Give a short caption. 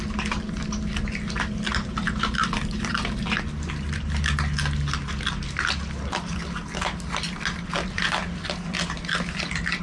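Several raccoons crunching dry cat kibble from metal bowls: a dense, irregular crackle of chewing and clicks, over a steady low hum.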